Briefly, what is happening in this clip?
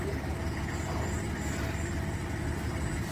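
Iseki TS2810 compact diesel tractor running steadily on cage wheels while working a flooded rice paddy, a low, even engine drone.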